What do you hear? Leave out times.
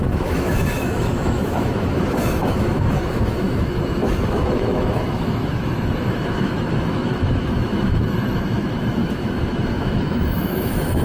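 Flåm Railway train running along the track: a continuous low rumble of wheels on rails with scattered sharp clicks and knocks.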